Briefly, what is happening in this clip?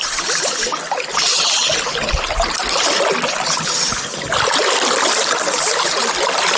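River water flowing and sloshing close to the microphone, with uneven swells and small splashes, as from current moving around a wading angler's legs.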